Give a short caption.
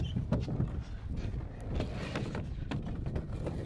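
A person sliding down a plastic spiral playground slide: a steady low rumble with scattered knocks and squeaks of body and clothes against the plastic.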